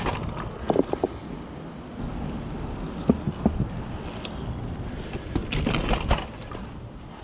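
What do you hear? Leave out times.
Mountain bike descending concrete stairs.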